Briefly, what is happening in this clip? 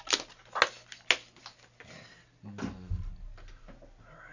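A trading-card box and cards being handled on a table.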